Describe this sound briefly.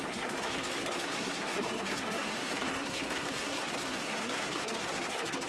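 Large hail hitting a car's roof and windshield, heard from inside the car: a loud, dense, unbroken clatter of many small impacts.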